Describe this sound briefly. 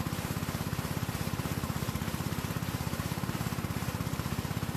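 A small engine running steadily, with water splashing and pouring as a net basket of freshwater prawns is dunked and rinsed.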